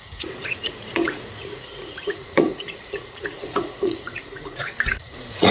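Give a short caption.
Chopsticks stirring briskly in a small ceramic bowl, with light clinks and taps against the rim.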